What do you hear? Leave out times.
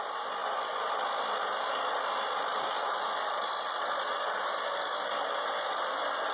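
Code 3 MX7000 light bar's rotating beacons running, their rotator motors making a steady mechanical running noise.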